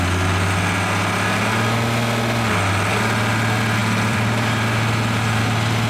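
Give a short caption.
Diesel engine of heavy earthmoving machinery running steadily, its pitch dipping and picking up again several times.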